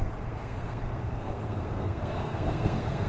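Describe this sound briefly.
Heritage electric tram running along its track, with wind buffeting the microphone.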